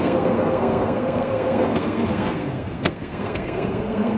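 Golf cart driving along a street: a steady running hum over road and wind noise, with one sharp click about three seconds in.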